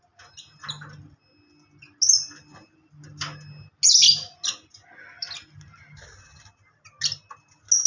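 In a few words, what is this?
lovebird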